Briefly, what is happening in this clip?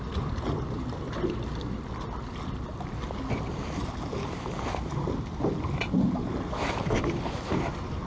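Water lapping against the hull of a small boat over a steady low rumble.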